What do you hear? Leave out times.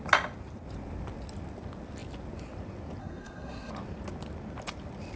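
Close-up eating sounds: a person chewing food, with wet mouth clicks and smacks scattered through, over a steady low hum.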